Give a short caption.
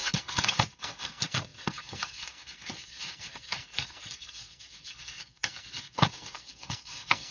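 A cloth rubbing and wiping over the plastic casing of an electric fan heater, with irregular knocks and clicks as the heater is handled and turned over.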